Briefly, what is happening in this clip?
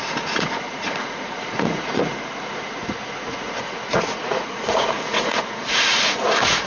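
Irregular clicks and knocks with short stretches of rustling: handling noise as the camera is moved about. No steady motor hum is heard.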